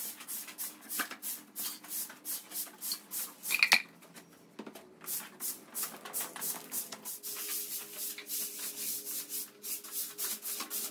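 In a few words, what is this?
brushing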